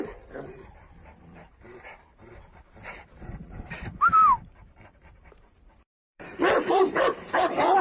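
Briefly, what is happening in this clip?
Large shepherd dogs barking repeatedly.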